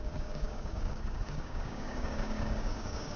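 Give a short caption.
Motorcycle riding at speed through a road tunnel: steady wind rush on the microphone over engine and road rumble.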